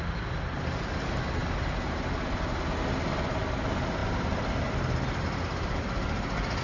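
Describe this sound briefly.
Diesel engines of road-building machinery, a backhoe loader among them, running steadily with a constant low rumble.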